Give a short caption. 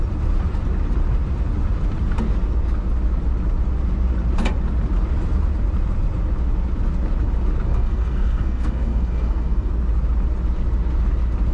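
1979 Ford F-250 pickup driving along, heard from inside the cab: a steady low engine drone and road noise.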